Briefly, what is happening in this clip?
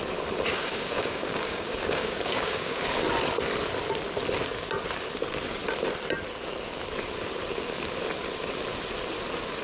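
A pot of meat and okra stew sizzling on the fire.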